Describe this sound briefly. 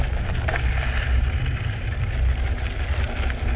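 Drop-bar monstercross bike riding a dirt and rock trail: tyres rolling over gravel with frequent knocks and rattles from the bike over bumps, under a heavy, gusting wind rumble on the microphone.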